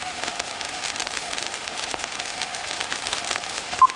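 Crackle and hiss of an old film soundtrack: steady surface noise thick with small pops and clicks, over a faint steady tone.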